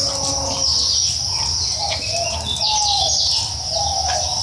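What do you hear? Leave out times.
Birds chirping and calling, many short rising and falling notes throughout, over a steady high-pitched insect drone.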